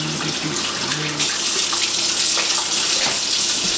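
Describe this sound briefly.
Kitchen faucet running steadily, the stream splashing into the sink basin as hands are rubbed and washed under it.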